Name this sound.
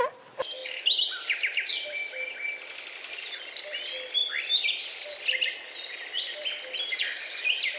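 sea lion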